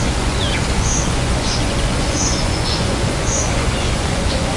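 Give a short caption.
Outdoor ambience of small birds calling over a steady background hiss.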